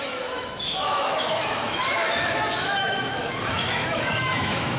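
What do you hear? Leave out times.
A basketball bouncing on a hardwood gym floor during play, with players' and spectators' voices echoing in the large hall.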